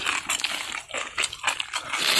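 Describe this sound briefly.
Dry puffed rice (muri) crunching in short, irregular crunches.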